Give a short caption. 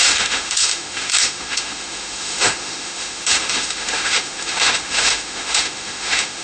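Plastic Lego Technic parts clicking and snapping as they are pressed and fitted together by hand, in irregular sharp clicks.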